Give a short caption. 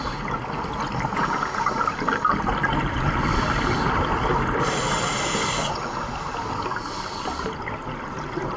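Scuba divers breathing through regulators underwater.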